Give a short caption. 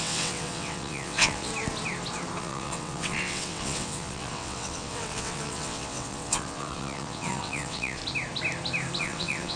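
Honeybee colony humming low and steady in an open hive.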